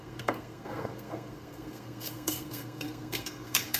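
A metal spoon stirring a thick soy and oyster sauce mixture in a bowl, clinking and scraping against the bowl, with irregular taps that come more often in the second half.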